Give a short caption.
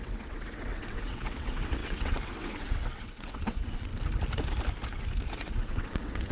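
Santa Cruz Hightower plus mountain bike descending a dirt singletrack fast: a steady rush of wind and tyre rumble, with scattered clicks and rattles from the bike over roots and bumps.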